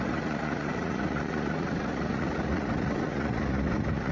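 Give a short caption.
Tractor diesel engine running steadily while it powers the hydraulic boom being lowered.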